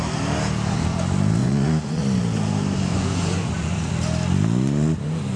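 Suzuki V-Strom 650's V-twin engine in short bursts of throttle. The revs rise and are cut off sharply about two seconds in, then rise and drop again near the end.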